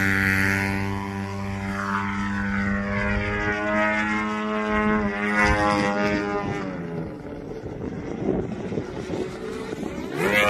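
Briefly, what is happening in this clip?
A giant-scale RC Extra NG's GP178 gas engine and 31x12 carbon propeller in flight.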